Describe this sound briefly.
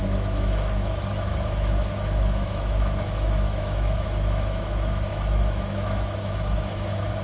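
Gorenje WA65205 front-loading washing machine on its final spin at 800 rpm with a king-size duvet inside: a steady motor and drum hum. Later on the level starts to pulse slightly and unevenly.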